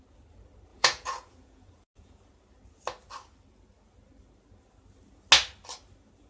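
Kitchen knife cutting through a soft steamed urad dal cake and knocking on a wooden chopping board: three cuts, each a quick pair of sharp knocks, the last one the loudest.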